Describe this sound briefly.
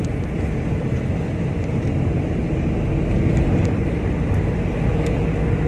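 Car cabin noise while driving: a steady low engine and tyre rumble.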